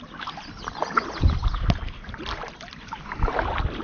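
Kayak paddle strokes: the blades dipping and pulling through calm water, with small splashes and drips and a couple of low thuds.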